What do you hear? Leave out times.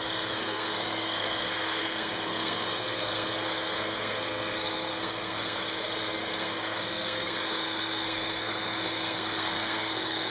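Vacuum cleaner switched on.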